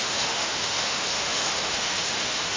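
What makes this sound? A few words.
rain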